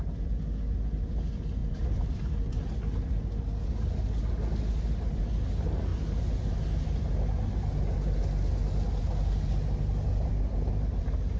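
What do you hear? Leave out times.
A car driving slowly along a wet, puddled lane: steady low engine and road rumble with tyre noise.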